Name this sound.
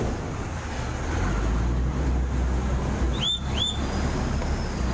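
boat whistle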